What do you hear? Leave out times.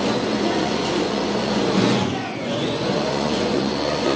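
Small electric food processor (mini chopper) motor running with a steady high whine, chopping pesto ingredients.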